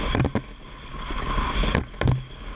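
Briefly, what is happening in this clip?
DN iceboat running over lake ice: a steady low rumble and hiss from the steel runners sliding on the ice, broken by frequent sharp knocks and clatters.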